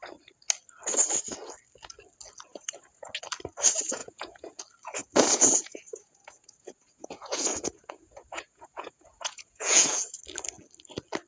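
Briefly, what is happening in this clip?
Close-miked eating: a person biting and chewing food, with irregular crunches and small mouth clicks, a few bites louder and longer than the rest.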